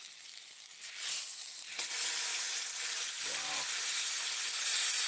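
Thick rib steak laid into hot butter in a frying pan on a wood stove: the sizzle swells about a second or two in and then holds steady and loud.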